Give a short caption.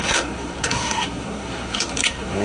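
Vintage Singer slant-shank sewing machine zigzag-stitching slowly over a button held under a button foot, giving a string of irregular clicks from the needle mechanism over a steady low hum. These are repeated passes across the button's holes to secure it.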